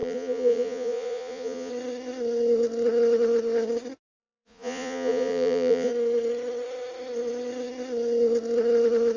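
Honeybees buzzing: a steady, even hum, heard twice with a brief silent gap about four seconds in.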